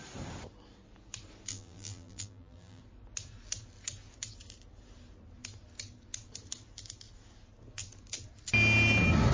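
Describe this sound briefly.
Wheel loader's diesel engine running loud.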